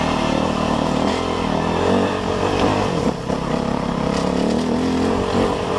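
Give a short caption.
Dirt bike engine running under way on a trail, its revs rising and falling with the throttle.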